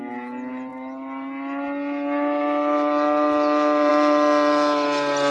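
Radio-control model P-47 Thunderbolt's motor and propeller droning in a flyby, growing steadily louder as the plane approaches. Near the end the pitch starts to drop as it passes.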